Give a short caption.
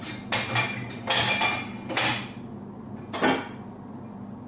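Cups, glasses and plastic containers clinking and knocking as they are set into a dishwasher's upper wire rack.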